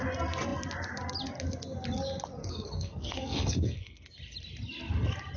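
House sparrows chirping around the grain, short high chirps scattered throughout. A brief low flutter of wings comes about three and a half seconds in, and a smaller one near the end.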